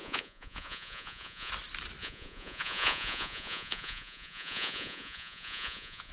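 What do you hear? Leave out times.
Dry leaves and grass crackling and rustling in irregular bursts, with a few sharp snaps, as gloved hands and a small digging tool work through dry leaf litter to lift mushrooms out.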